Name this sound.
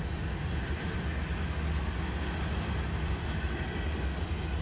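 freight train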